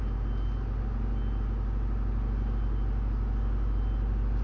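Steady low hum with a faint hiss: the recording's background noise in a pause between narration lines.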